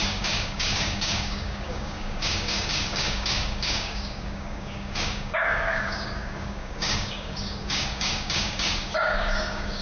Mladinska, Maribor, Slovenia - typing last textual fragment
rewriting 18 textual fragments, written at Karl Liebknecht Straße 11, Berlin, part of ”Sitting by the window, on a white chair. Karl Liebknecht Straße 11, Berlin”
window, typewriter, cafetera, birds, yard ambiance
Vzhodna Slovenija, Slovenija, 5 June 2013